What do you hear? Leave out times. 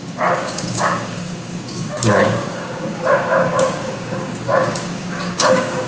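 An animal's short yelping calls, about a dozen at irregular intervals, over a low steady hum, with a few sharp clicks.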